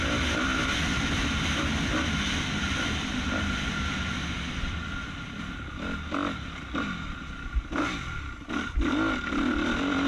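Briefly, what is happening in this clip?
2016 Honda CRF250R's single-cylinder four-stroke engine heard onboard while riding a motocross track, revving up and down with the throttle.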